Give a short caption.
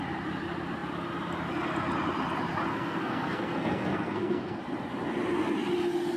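Steady engine drone and road noise of a vehicle driving at speed on a highway.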